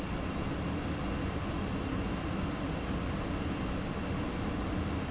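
Steady cockpit noise of an Embraer Phenom 300E business jet in the climb: an even rush of airflow and engine noise with a faint steady hum, thrust set to cruise.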